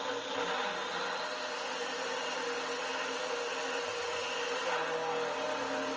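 Converted PM25MV CNC milling machine cutting aluminum with an indexable face mill: the spindle runs with a steady whine of several tones over a constant hiss from the mist-coolant spray. The tone shifts, with a lower hum joining, about five seconds in.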